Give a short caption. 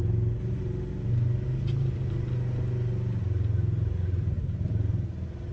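Polaris RZR side-by-side's engine running at low revs as the vehicle crawls over rock, the throttle swelling and easing a few times.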